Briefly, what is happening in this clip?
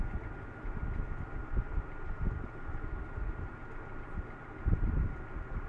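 Steady whir of a small electric fan or blower, low and uneven.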